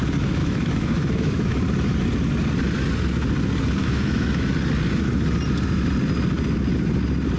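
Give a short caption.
Husqvarna Svartpilen 401's single-cylinder engine running steadily while being ridden, under a dense, steady low rumble.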